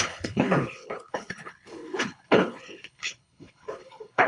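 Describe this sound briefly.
Irregular metallic clanks and knocks from hands working the levers and fittings of an old black diesel engine that is not running.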